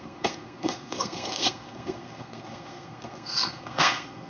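Knife stabbing and slicing into a cardboard box: a few sharp knocks, a short scraping cut, and one loud knock near the end.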